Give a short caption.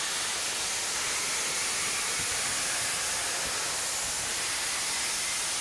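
Union Pacific Big Boy 4014, a 4-8-8-4 articulated steam locomotive, venting steam from around its cylinders.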